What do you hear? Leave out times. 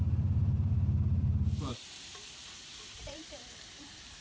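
A vehicle engine.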